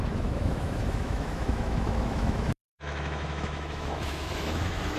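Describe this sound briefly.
Pickup trucks driving slowly on a snow-covered trail: a steady low engine and tyre rumble with wind buffeting the microphone.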